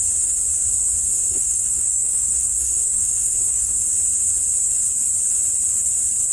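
A steady, unbroken high-pitched hiss with a faint low rumble beneath it, and no distinct events.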